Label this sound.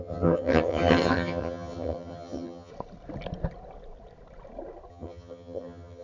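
water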